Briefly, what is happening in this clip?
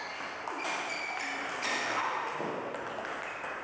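Table tennis balls in a multiball drill: a steady run of sharp clicks as the balls strike the rackets and bounce on the table, many with a short ringing ping.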